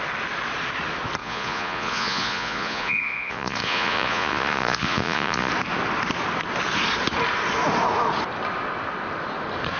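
Ice hockey play close to the net: a steady scrape and hiss of skates on the ice, broken by sharp clacks of sticks and of the puck hitting the goalie's gear.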